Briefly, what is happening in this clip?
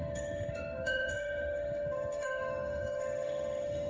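Wind chimes ringing, many tuned metal notes struck at irregular moments and left to ring and overlap, with gusts of wind on the microphone underneath.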